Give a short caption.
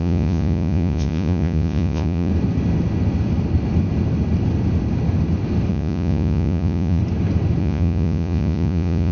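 Steady, loud jet engine and airflow noise heard inside the cabin of an Airbus A380-800 as it lifts off and climbs.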